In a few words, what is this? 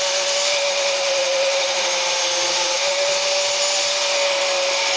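angle grinder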